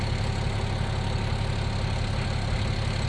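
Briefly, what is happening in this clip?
Case International 1056XL tractor's diesel engine idling steadily, with a high thin whistle over it in the first part.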